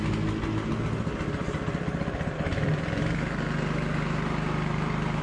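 Small 7 hp engine driving a grass chopper, running just after being pull-started. About two and a half seconds in its speed drops and it settles into a steady idle.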